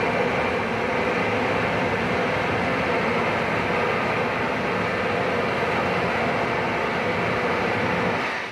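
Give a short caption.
Steam locomotive No. 40 blowing down its boiler.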